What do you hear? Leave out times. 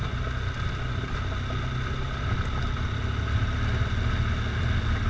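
Motorcycle engine running steadily at low speed, with wind noise on the mounted camera's microphone.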